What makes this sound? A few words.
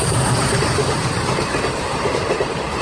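train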